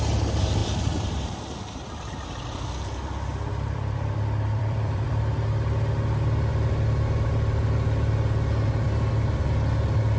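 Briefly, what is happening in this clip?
UL Power UL520iS six-cylinder, air-cooled aircraft engine and propeller on a ground run-up, heard from the cockpit.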